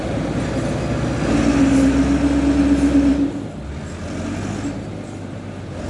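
Massey Ferguson 385 tractor's diesel engine working hard under load, pulling a loaded trailer that is stuck in mud. The engine note swells and holds strongly for about two seconds, eases about three and a half seconds in, then builds again near the end.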